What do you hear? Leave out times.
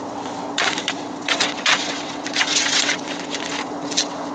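Irregular sharp crunches and knocks, about a dozen, from footsteps in packed snow and plastic grain buckets and feed tubs being handled, over a steady low hum.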